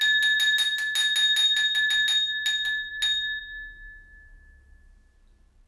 Sound effects > Other
Glass applause 21
glass, stemware, solo-crowd, cling, XY, person, clinging, Rode, FR-AV2, NT5, wine-glass, individual, applause